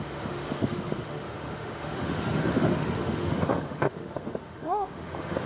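Small motorcycle engine running while the bike is ridden along a road, with wind noise on the microphone.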